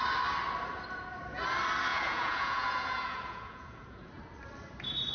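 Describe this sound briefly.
Indoor volleyball rally: sharp strikes of the ball echoing in a gymnasium, with players' and spectators' voices calling and shouting throughout.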